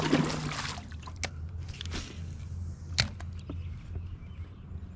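A released fish splashing into the lake as it is tossed back from the boat, followed by a few sharp clicks of fishing tackle and a short hiss, over a steady low hum.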